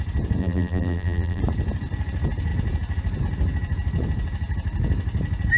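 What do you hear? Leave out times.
A small engine running steadily, with a fast, even low pulsing.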